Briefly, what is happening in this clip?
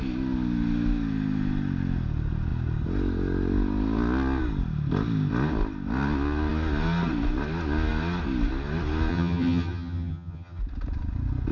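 Yamaha motocross bike's engine, recorded on board while riding a dirt track.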